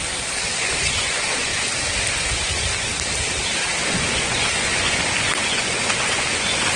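Light rain falling during a thunderstorm: a steady hiss over uneven low noise, with a few faint ticks and one sharp click near the end.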